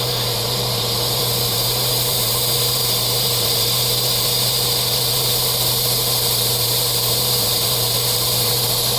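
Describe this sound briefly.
Harder & Steinbeck Infinity airbrush with a 0.15 mm needle hissing steadily as it sprays very thin candy paint in small dots.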